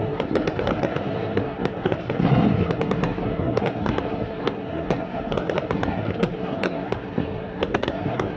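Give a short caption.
Many fireworks and firecrackers going off across a city at once: a dense, continuous crackle of overlapping bangs.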